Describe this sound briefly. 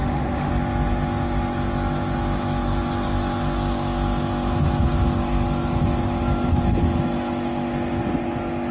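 A pilot launch's engine running steadily at a constant pitch.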